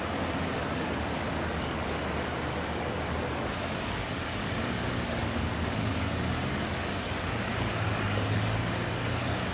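Steady hiss of rain falling on wet pavement. A low vehicle hum rises under it in the second half.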